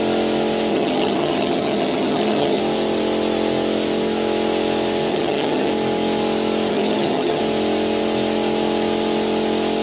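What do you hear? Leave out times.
Compressed-air spray gun hissing steadily as paint is sprayed onto a motorcycle fuel tank.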